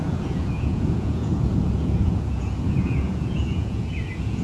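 Small songbirds chirping in short, scattered calls over a steady low rumble, which swells near the end.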